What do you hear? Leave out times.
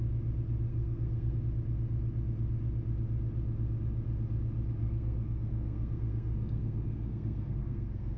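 Mercedes-Benz truck's diesel engine running steadily under way, a low drone with a fine pulse.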